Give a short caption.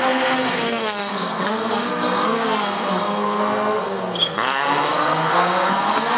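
Rally car engines revving hard. The pitch climbs and drops again and again as the cars accelerate, shift and slow through the stage.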